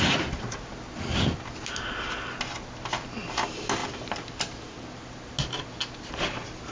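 Small screwdriver turning screws out of a Dell Wyse 5010 thin client's metal chassis: irregular small clicks and short scrapes of metal on metal, with a few sharper ticks about halfway through.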